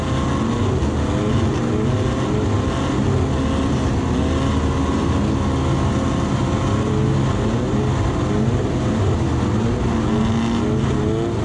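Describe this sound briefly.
Off-road race buggy engine running at idle, its pitch wavering slightly, with other race cars' engines running around it.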